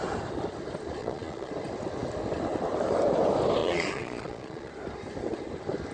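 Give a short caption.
Cars passing on the road several times, each a swell of engine and tyre noise that falls in pitch as it goes by.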